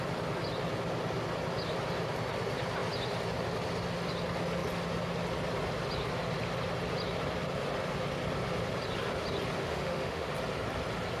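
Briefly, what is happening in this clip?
Steady low drone of a small motor boat's engine as it runs on the river, over a noisy city-and-water haze.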